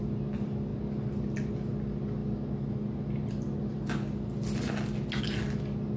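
Eating sounds: wet chewing and lip smacks with short clicks of fingers on food, most of them about three and a half to five and a half seconds in, over a low steady hum.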